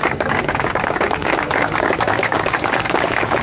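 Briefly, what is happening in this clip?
A group of people applauding, many hands clapping steadily and closely together.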